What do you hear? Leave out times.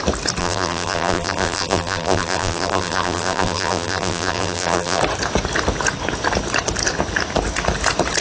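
A dog lapping pet milk and cereal rings from a wooden bowl: a steady run of quick, wet tongue clicks and slurps.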